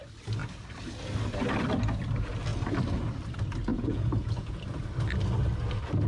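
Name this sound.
boat knocks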